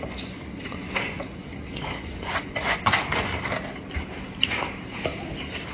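Irregular small rustles, scrapes and clicks of barbecue takeout food and its containers being handled while people eat.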